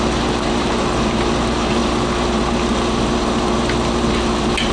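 A large pot of vegetable broth bubbling steadily as it comes up to a boil, with a light click near the end.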